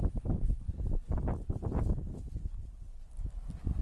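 Footsteps on a wood-chip mulch path: an irregular run of low thuds and rustles, thinning out about three seconds in.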